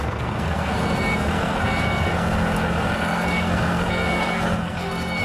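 Vehicle reversing alarm beeping, about one short high beep a second, over a steady motor hum.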